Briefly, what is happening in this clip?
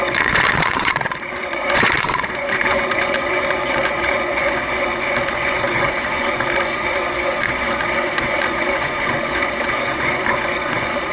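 Steady riding noise from a bicycle on the road, a constant hum with even tones over it, picked up through a bike-mounted camera.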